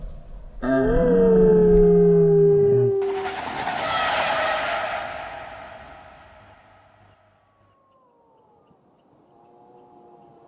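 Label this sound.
canine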